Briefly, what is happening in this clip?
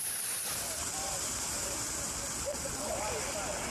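Steady rushing spray of a dry-deck pavement fountain's water jets splashing onto the paving, with faint voices of people around.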